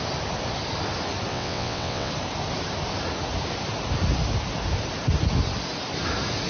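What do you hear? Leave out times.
Mountain stream rushing over rocky cascades: a steady hiss of running water.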